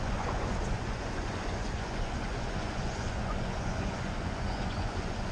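Steady rush of a shallow river riffle flowing over rocks.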